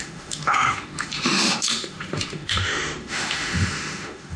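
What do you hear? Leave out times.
A man slurping spicy seafood ramen noodles with chopsticks and chewing wetly. There are several long slurps.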